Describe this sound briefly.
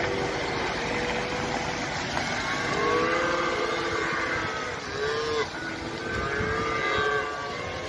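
Many young calves, two to three weeks old, bawling over and over inside livestock trucks, short wavering calls one after another, over the steady running of the trucks.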